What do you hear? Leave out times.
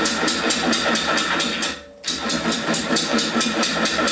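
Bowl gouge cutting into a large wooden bowl blank spinning on a lathe: a steady, dense rasping hiss of shavings peeling off.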